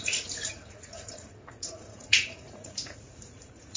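Soaked sago pearls sliding and being scraped from a bowl into a steel mesh strainer, with faint water drips and soft wet patters as they drain. A brief patter comes at the start, then sparse single drips, one sharper about two seconds in and another near the end.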